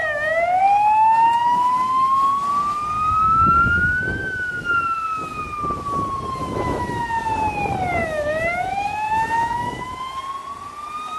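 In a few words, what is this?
siren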